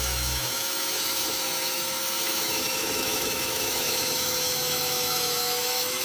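Electric angle grinder running steadily, grinding down a metal part of a car's front suspension. Its whine drops in pitch near the end as it spins down.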